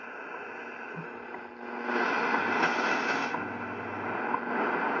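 Shortwave static from a Zenith Royal 1000 Trans-Oceanic transistor portable radio tuned to a time-signal station, with a short tick about once a second through the hiss. The hiss grows louder about two seconds in.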